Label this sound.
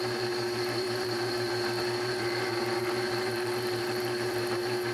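drive motor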